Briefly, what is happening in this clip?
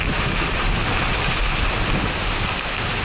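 Steady rushing wind noise buffeting the camera's microphone, with a low rumble, as the skier carrying it descends the slope.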